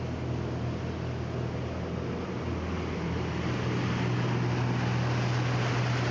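Twin Yamaha outboard motors running at speed with a steady low drone, mixed with rushing wake water and wind. The sound is heard first through the cabin, then grows louder and brighter about halfway through, out at the open stern.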